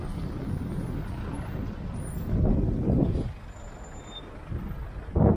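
Road traffic on a city street: cars and vans driving past close by, with a steady rumble of engines and tyres. It swells twice, briefly around the middle and more strongly near the end.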